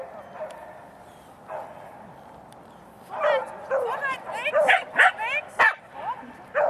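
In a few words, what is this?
dog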